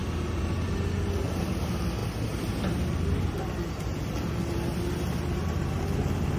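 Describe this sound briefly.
Bulldozer's diesel engine running steadily.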